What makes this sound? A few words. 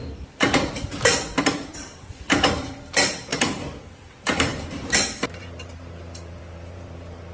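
press machine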